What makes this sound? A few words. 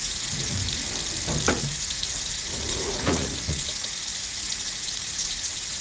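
water faucet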